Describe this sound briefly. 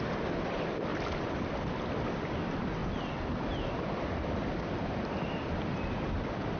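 Steady rush of a mountain stream flowing over stones, with a few faint high chirps and two sharp clicks.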